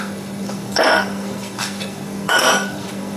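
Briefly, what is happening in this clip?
Ice cubes dropping into an empty tall drinking glass.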